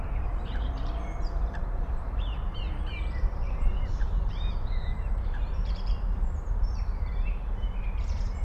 04:30 Berlin, Alt-Friedrichsfelde, Dreiecksee - train junction, pond ambience